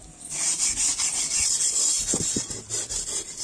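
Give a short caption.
Bare hands smearing wet mud over the outside of a round clay pot.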